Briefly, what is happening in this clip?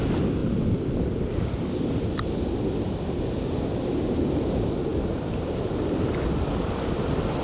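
Wind buffeting the microphone over the steady wash of breaking surf.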